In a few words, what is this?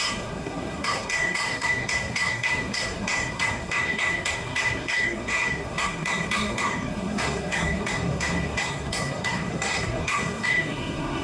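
hammer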